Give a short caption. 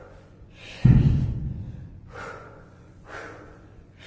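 A person breathing hard from kettlebell exertion, with short, forceful puffs of breath.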